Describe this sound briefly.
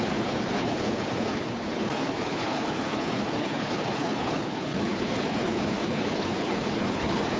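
Steady, loud roar of woodworking-shop machinery running.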